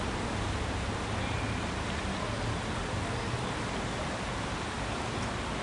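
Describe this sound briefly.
Small river rushing over rocks and a low cascade: a steady wash of water noise.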